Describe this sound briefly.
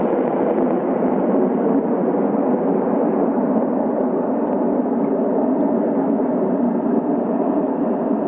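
A Boeing 707's jet engines running at climb power as it departs, a steady deep rumble.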